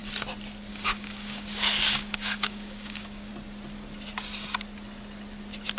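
Soft, scattered rustles and scratches of a cat pawing and biting a furry plush toy on carpet, over a steady low hum.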